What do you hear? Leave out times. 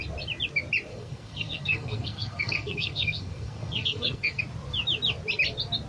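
Young chickens peeping over and over, in quick runs of short high notes.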